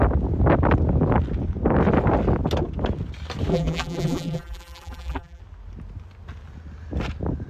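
Wind buffeting the microphone, a loud low rumble broken by knocks and rustling, which drops away about four and a half seconds in.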